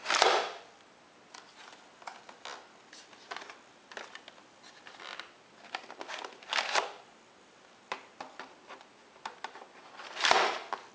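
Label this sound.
toy blaster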